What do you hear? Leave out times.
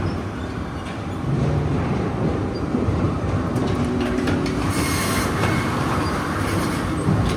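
Automated firewood processing line running, with conveyors feeding logs to a saw that cuts them to length. The machine noise is steady.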